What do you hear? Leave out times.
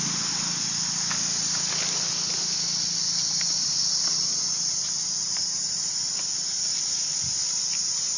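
Steady, high-pitched drone of an insect chorus, with a few faint clicks.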